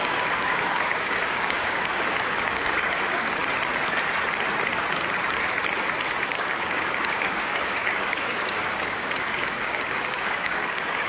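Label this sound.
applause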